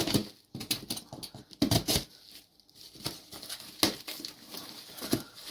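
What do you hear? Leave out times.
Knife cutting through packing tape and cardboard on a parcel: a run of irregular scraping, tearing and tapping noises with brief pauses.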